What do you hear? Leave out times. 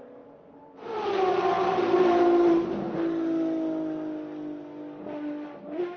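Ferrari XX-programme track cars' V12 engines revving hard on a wet track.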